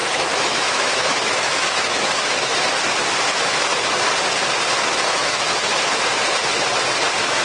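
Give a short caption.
Artificial waterfall: a single stream of water falling from a spout into a shallow stone pool, splashing with a steady, even rush.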